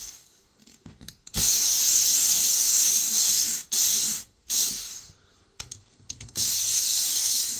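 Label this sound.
drill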